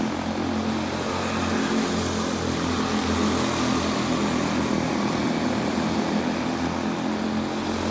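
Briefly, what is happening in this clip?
Several quarter midget race cars' small single-cylinder engines running at racing speed on the track together, a steady buzzing drone whose pitch wavers slightly as the cars go around.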